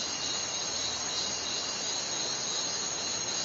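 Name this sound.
insects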